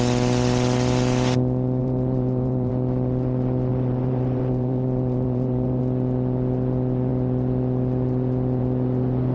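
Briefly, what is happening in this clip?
Light aircraft's piston engine starting.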